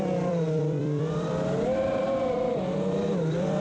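Emax Hawk 5 racing quadcopter's brushless motors and propellers whining in flight, the pitch shifting up and down with the throttle.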